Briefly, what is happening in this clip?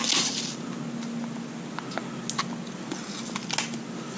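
Blue painter's tape being pulled off its roll, crinkled and pressed around the top of a black polymer Magpul PMAG rifle magazine. Rustling and crackling runs throughout, with a few sharp clicks.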